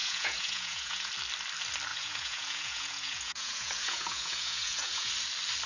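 Romaine lettuce and garlic sizzling in hot oil in a nonstick wok while a wooden spatula tosses and stirs them, with a few scraping strokes against the pan.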